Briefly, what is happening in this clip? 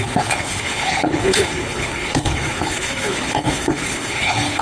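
A heavy cleaver chopping a mutton leg on a round wooden chopping block: about ten sharp chops at an uneven pace.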